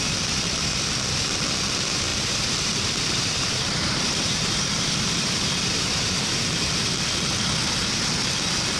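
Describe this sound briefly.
Woodland Mills manual bandsaw mill sawing a wide board from a black walnut log: the mill's gas engine running steadily under load, with the band blade's hiss through the wood.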